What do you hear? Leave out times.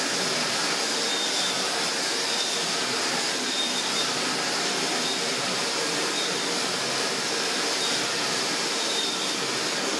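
Hardwood floor edging sander running steadily, its spinning disc grinding the old finish off the boards along the baseboard, a loud even motor and sanding noise.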